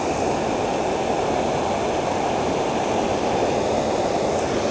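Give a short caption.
Steady rush of creek water spilling over a low dam.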